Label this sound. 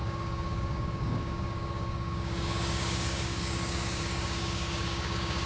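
boat engine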